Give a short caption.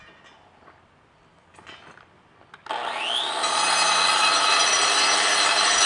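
A few light knocks.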